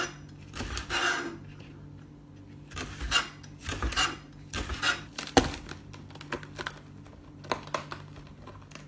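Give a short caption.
Kitchen knife chopping vegetables on a plastic cutting board: carrot, and later a Japanese long green onion.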